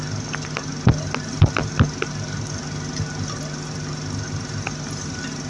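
A black plastic slotted spatula knocking and scraping against a nonstick frying pan, six or seven quick knocks about one to two seconds in, while sliced garlic is stirred in oil. A steady low hum runs underneath.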